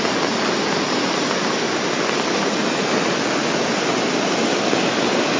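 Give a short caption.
Flood-swollen creek rushing and churning as whitewater through a concrete channel and down a spillway under a road bridge: a steady, loud rush of water.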